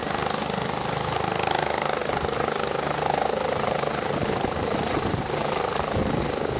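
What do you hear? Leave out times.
Turbine air-ambulance helicopter (DRF BK 117 type) lifting off and hovering low.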